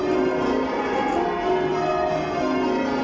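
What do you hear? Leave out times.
The eight heaviest bells of a ring cast in 2017, tenor 21 cwt in E-flat, rung full-circle in call changes: each bell strikes in turn, so the tones step down in pitch row after row in a steady, repeating rhythm. Heard from the ringing chamber below the bells.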